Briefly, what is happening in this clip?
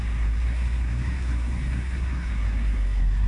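Off-road 4x4 vehicle driving slowly over a rough track, heard from inside the cabin: a steady low engine rumble with a few light knocks.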